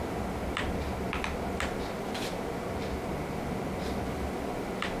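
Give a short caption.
Isolated keystrokes on a Cyberboard R3 mechanical keyboard with lubed Boba U4T tactile switches, an aluminum plate and POM keycaps.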